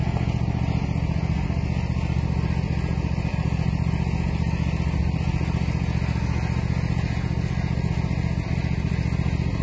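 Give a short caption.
Small engine running steadily at an even speed, with no change in pitch, while a sugar cane mill turns.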